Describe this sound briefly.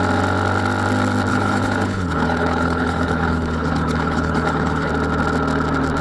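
Gas Gas Wild HP 450's engine running while riding, its pitch dropping and climbing again several times as the throttle is eased and reopened.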